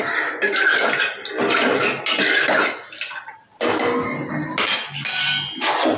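Steel ladle stirring a watery rice and coconut-milk mixture in a pressure cooker, scraping and clinking against the pot. From about three and a half seconds in come a few sharp metal clanks, one ringing briefly.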